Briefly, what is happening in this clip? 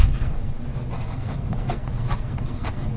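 Ridged brass dip-pen nib scratching across notebook paper in short strokes as words are written.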